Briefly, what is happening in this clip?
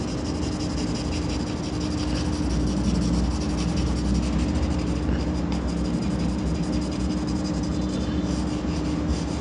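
Graphite pencil scratching and rubbing on paper in shading strokes.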